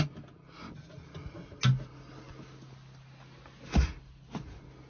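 Small wooden cabinet doors being swung shut by hand, with three sharp knocks about two seconds apart and a lighter tap near the end. A low steady hum runs underneath.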